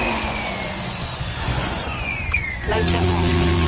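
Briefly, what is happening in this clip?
Goblin 570 Sport electric RC helicopter flying.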